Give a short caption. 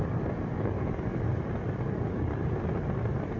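Steady road noise inside a moving car's cabin: a low tyre and engine rumble that holds even throughout.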